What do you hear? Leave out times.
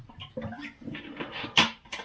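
Water being poured into a stemmed glass at a kitchen counter: knocks and clunks of the glass and container on the countertop.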